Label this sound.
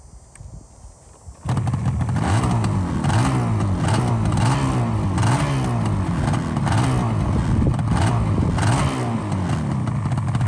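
motorcycle engine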